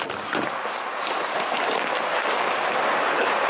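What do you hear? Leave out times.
Camouflage hunting clothes being put on: fabric rustling and a zipper being worked.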